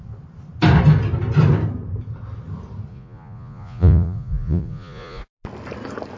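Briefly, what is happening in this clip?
Oven door and rack clunking as a glass casserole dish of chicken is put into the oven.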